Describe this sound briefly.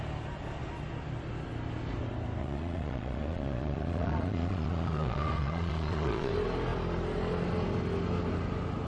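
A train passing over a level crossing.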